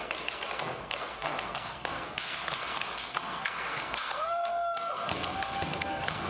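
Percussion played on trash cans, buckets and other janitorial gear: fast, dense tapping and thumping strikes. Two short tones rise and then hold partway through.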